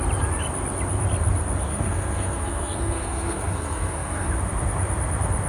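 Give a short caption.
Steady, high-pitched insect drone, like crickets or cicadas.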